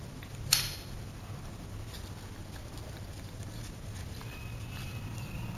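Pieces of a heart-shaped interlocking burr puzzle being handled and fitted together: one sharp click about half a second in, then a few faint taps, over a low steady background hum.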